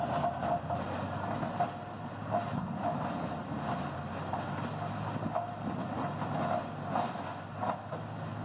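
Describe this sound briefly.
Morbark 4600XL horizontal grinder, powered by a 1050 hp Caterpillar C27 diesel, running under load as it grinds wood: a loud, steady heavy engine hum under a dense din of wood being shredded, with scattered sharp knocks.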